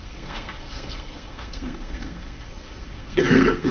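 Low room noise, then a person coughing briefly near the end.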